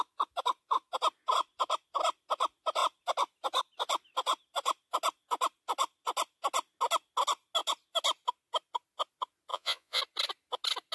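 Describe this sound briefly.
Chukar partridge calling.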